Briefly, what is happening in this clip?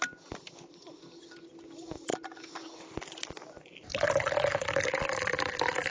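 A few light clicks and clinks.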